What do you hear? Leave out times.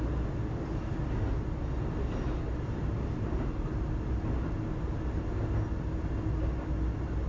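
Diesel railcar of the Hitachinaka Seaside Railway running at steady speed.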